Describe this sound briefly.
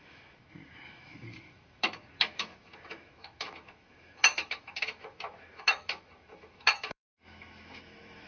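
Sharp metallic clinks and taps as tools and parts knock on a hand tractor's steel cage wheel and axle hub, in scattered clusters.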